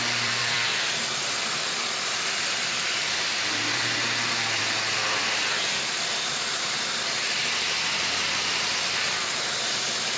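Electric random orbit sander with a dust-extraction hose, running steadily as it sands the faces of laminated MDF parts: an even whirring hiss.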